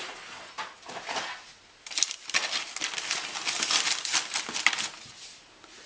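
Plastic DVD cases clicking and clattering against one another as they are pushed upright into a plastic moving box, with some rustling of packing paper. The clicks come thick and fast from about two seconds in and thin out near the end.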